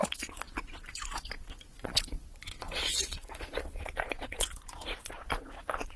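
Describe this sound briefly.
Close-miked mouth sounds of a person chewing and biting a crunchy rice dish: dense, irregular crunches and crackles with moist chewing between them.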